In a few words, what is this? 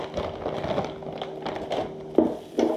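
frying food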